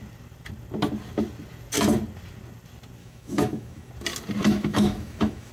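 Irregular light clicks and taps, about nine of them, one a little louder about one and a half seconds in: handling noise around a glass terrarium.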